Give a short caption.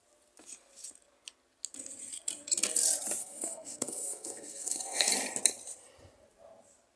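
Rustling and scraping as the phone and pens are moved about over a table.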